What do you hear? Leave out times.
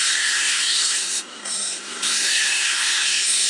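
Steel knife blades being ground on a bench grinder's abrasive wheel.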